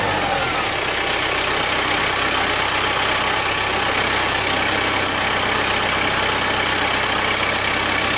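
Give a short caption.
Kubota M6060 tractor's four-cylinder diesel engine running close by, its note shifting a few times.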